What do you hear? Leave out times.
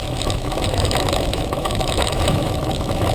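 Mountain bike rolling fast over a dirt trail: a steady rumble of knobby tyres on dirt mixed with wind rush, picked up by a handlebar-mounted camera.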